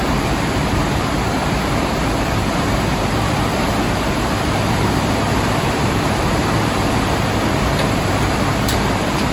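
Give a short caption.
Loud, steady rush of air and turboprop engine drone inside the cargo hold of an HC-130J flying with its rear ramp open.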